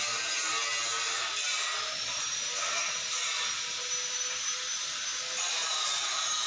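A power tool running steadily, with a thin high whine through the middle stretch.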